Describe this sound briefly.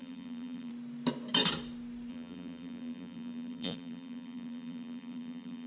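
Light metal clinks from the steel and friction clutch plates of a DCT470 dual-clutch transmission's clutch basket being handled.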